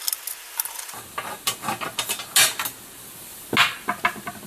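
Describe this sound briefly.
Clicks and knocks of a sewing machine's bottom cover being handled and lifted off, with small screws and parts set down on the bench.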